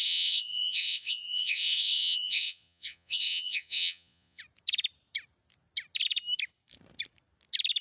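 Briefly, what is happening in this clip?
Prenjak songbird lure call: loud, high-pitched chirping phrases repeated over and over with only short breaks, the agitated 'ribut' calls played to draw in wild prenjak.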